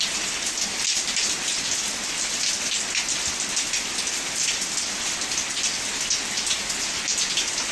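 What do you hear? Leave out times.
Rain falling steadily in a continuous hiss, with a dense patter of individual drops ticking on surfaces close by.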